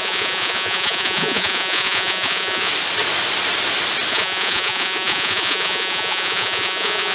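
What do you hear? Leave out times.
Steady, even rush of a tall waterfall's falling water.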